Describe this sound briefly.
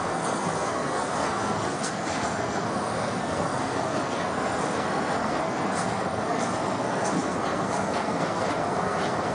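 Covered car-carrier wagons of a loaded freight train rolling past close by, a steady rumble of wheels on rail with frequent clicks as the wheels run over the rail joints.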